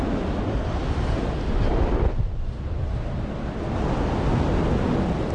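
Airflow of a paraglider in flight rushing over the camera microphone: loud, gusting wind noise, heaviest in the low rumble, easing briefly a little over two seconds in.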